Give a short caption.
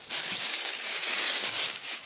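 Leafy ground plants being pulled and torn up by hand.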